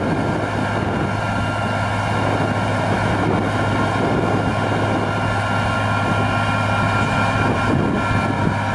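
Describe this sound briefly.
Tractor engine running steadily with an even hum.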